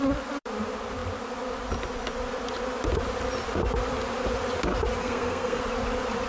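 Honey bees buzzing in a dense, steady hum as they mob opened, emptied hive boxes in a robbing frenzy brought on by a long nectar dearth. A few sharp knocks come about two and a half, three and a half and four and a half seconds in.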